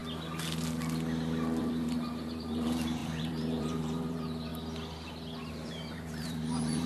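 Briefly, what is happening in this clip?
Birds chirping over a steady low hum, with footsteps crunching through grass and dry leaves.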